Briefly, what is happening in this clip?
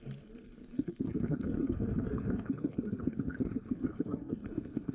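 A scuba diver's breathing underwater: exhaled bubbles from the regulator rumbling past the camera in long, muffled bursts, with quieter gaps between breaths.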